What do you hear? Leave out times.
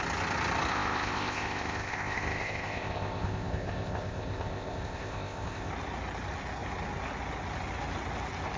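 Pickup truck engine running steadily as a dually pickup towing a trailer drives slowly past and away.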